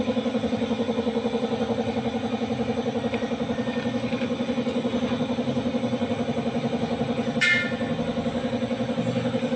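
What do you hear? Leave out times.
A small engine, likely a motorcycle's, idling steadily with an even, fast pulse.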